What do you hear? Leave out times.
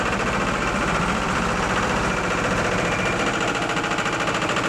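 Bobcat M611 skid-steer loader's engine running while the machine works.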